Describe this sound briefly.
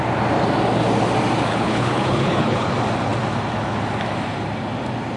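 A motor vehicle driving past.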